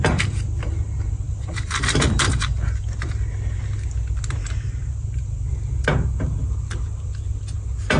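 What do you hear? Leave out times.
Scattered small clicks, taps and rustles of wires and a plastic thermostat receiver wiring plate being handled, with a few louder clusters of clicks, over a steady low hum.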